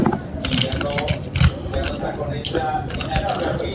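A few light, scattered clicks and taps of small die-cast toy cars being handled, the sharpest about one and a half and two and a half seconds in.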